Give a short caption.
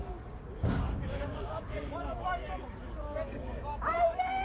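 Players and coaches shouting across a football pitch.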